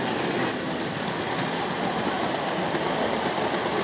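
Tinplate O gauge model trains running on three-rail steel track: a steady, even running noise of wheels on the rails.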